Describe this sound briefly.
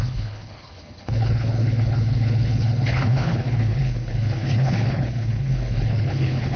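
2005 Chevy Tahoe's V8 running through a Black Widow muffler with turn-down tips.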